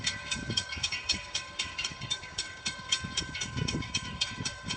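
Railroad crossing warning bell ringing rapidly, about four to five strikes a second, as the crossing activates for an approaching train. A low, gusty rumble runs underneath.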